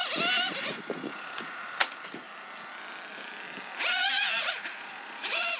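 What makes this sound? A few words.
chainsaw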